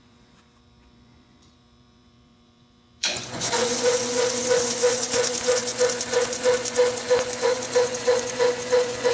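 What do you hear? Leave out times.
A few scattered clicks and knocks on a South Bend metal lathe over a faint hum.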